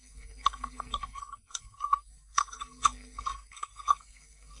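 Typing on a computer keyboard: a quick, uneven run of keystroke clicks with a couple of short pauses.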